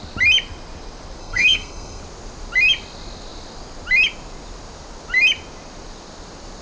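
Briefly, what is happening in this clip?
A bird calling.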